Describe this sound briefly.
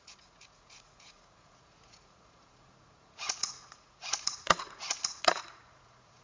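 S&T G36C Sportsline airsoft electric gun firing single semi-automatic shots, each a sharp crack from the gearbox and piston.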